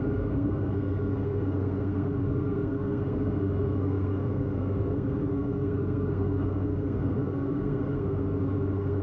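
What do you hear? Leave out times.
Steady drone of a Diamond DA42's twin engines and propellers in flight, heard from inside the cockpit.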